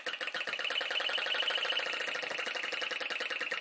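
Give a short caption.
PM Research #3 flame licker vacuum engine running fast under the load of a homemade gold battery stamper: a loud, rapid, steady clatter.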